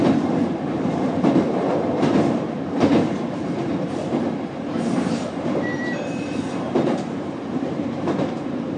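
JR Kyushu electric commuter train running along the line, heard from inside the front car: a steady rumble of wheels and running gear, with short knocks as the wheels pass over rail joints every second or two.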